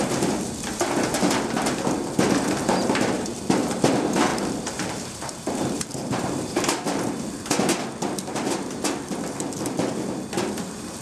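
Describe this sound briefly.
Tulip bulb grading machine running with a steady hum.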